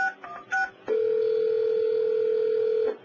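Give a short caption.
Telephone touch-tone (DTMF) dialing: about ten quick two-note beeps as an automated phone system dials a number.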